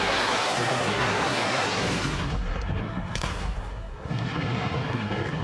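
Battle sound of rocket and artillery fire: a dense rushing blast noise, then a deep rumble of explosions with a sharp crack about three seconds in and another loud blast about a second later.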